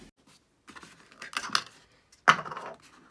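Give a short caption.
Cardboard thermostat box being slit open and handled: a series of short scraping and rustling bursts from the card lid and insert.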